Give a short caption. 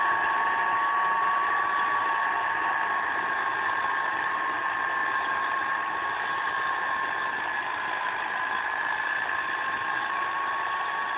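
Landini 6550 tractor running under load as it pulls a tillage implement across the field, a steady high whine over engine noise that slowly fades as it moves away.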